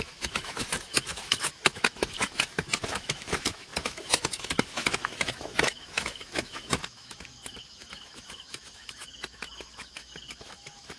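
Two short-handled hoes chopping into dry, stony soil: quick, overlapping strikes for about seven seconds, then only a few scattered ones. Insects trill steadily in the background.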